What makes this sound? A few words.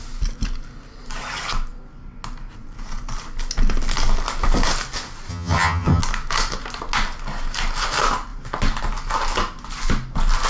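card pack wrapper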